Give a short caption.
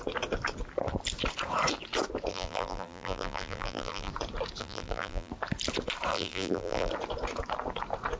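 Close-miked biting and chewing of a glazed grilled eel fillet: a steady run of sharp mouth clicks.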